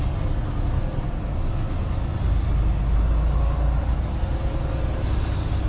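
Semi truck's diesel engine running low and steady, heard from inside the cab as the truck rolls slowly. Two short hisses sound, one about two seconds in and a longer one near the end.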